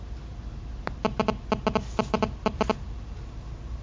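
An animal giving a quick run of about a dozen short, pitched calls over about two seconds, starting about a second in.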